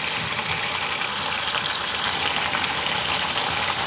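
Marinated chicken pieces sizzling in hot oil in a kadhai: a steady frying hiss with small pops, which cuts off suddenly near the end.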